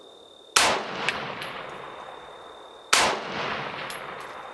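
Two shots from an AR-15-style rifle, about two and a half seconds apart, each followed by a ringing echo that dies away. A few light ticks come in the second or so after each shot.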